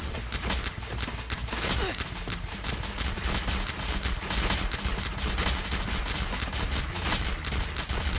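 A rapid, dense barrage of pops and thuds from a stream of balls fired out of wall launchers and striking around and onto a figure, over a steady low rumble.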